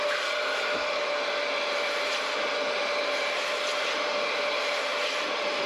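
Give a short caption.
Vacuum motor running steadily, a constant whine over a rush of air, with a few faint clicks.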